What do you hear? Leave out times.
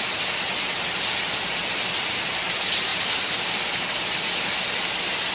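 Steady rain falling: an even hiss, brightest in the high range, with faint ticks of individual drops.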